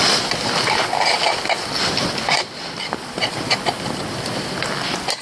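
Rustling of dry twigs and forest-floor debris being handled, with scattered sharp snaps and clicks at irregular intervals.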